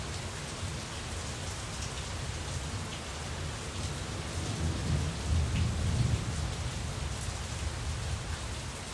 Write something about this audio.
Sound effects > Natural elements and explosions
Rainstorm, Lightning & Thunder 2
Heavy rainstorm with occasional lightning bolts and thunder. Recorded in Tulsa, OK on the evening of September 20, 2025.
bolt, lightning, lightning-bolt, rain, rainstorm, storm, thunder, thunderstorm, weather